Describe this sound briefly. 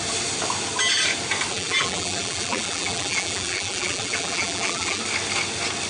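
Beef steak searing on a hot teppanyaki griddle, a steady sizzle, with a metal spatula scraping and clicking against the iron plate now and then.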